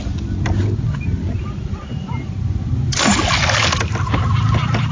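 A bowfishing shot at a carp about three seconds in: a sharp snap and splash as the arrow goes into the water, over a low steady rumble.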